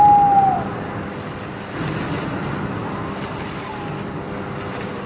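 A short, slightly falling high tone lasting under a second near the start, then a quiet, steady rushing background noise like wind.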